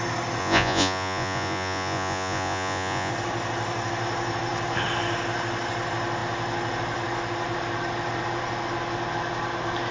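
Hardinge DSMA automatic turret lathe running steadily, its motor and spindle making a continuous hum with several steady tones. Two sharp knocks come about half a second in.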